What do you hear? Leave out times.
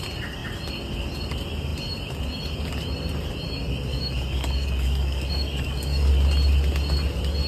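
Night insect chorus: a steady high-pitched trilling of crickets.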